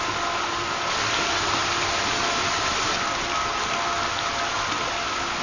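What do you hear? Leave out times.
Steady rush of water and pump machinery in an eel-farm tank.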